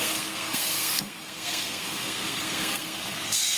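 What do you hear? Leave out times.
Aluminum extrusion profiles being cut on a metal-cutting saw: continuous loud rasping saw noise over a steady machine hum.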